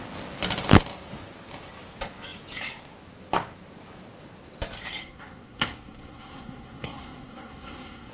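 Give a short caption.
A metal turner scraping and knocking on an iron tawa as a flatbread is pressed and turned: scattered clicks and taps over a faint background.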